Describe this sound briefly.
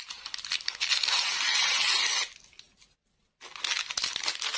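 Paper label and clear plastic blister of a Misket bubble gum strip pack crinkling and tearing as it is peeled and handled, in long stretches broken by short pauses.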